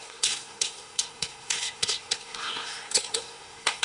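Metal utensils knocking and clinking against metal camp cookware: about a dozen sharp, irregular clinks.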